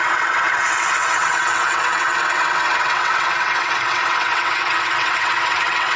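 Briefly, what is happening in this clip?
HO-scale model freight train running on layout track, led by a ScaleTrains CSX GE ES44AH whose sound decoder plays a diesel engine through its small onboard speaker, with the wheels and cars clattering along the rails.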